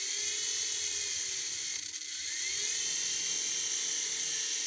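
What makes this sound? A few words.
toy helicopter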